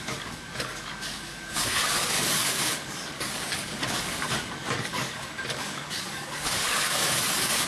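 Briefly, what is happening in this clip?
PET bottle stretch blow-moulding machine running.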